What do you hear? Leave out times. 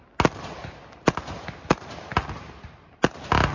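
Multi-shot fireworks barrage bursting in the air.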